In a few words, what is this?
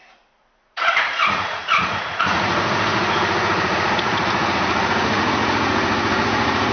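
motorcycle engine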